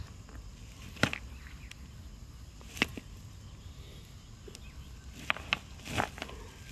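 A handful of sharp knocks at uneven intervals: one early, one near the middle, and a quick cluster of three near the end, the last of them drawn out like a scrape. Under them is a faint steady outdoor background.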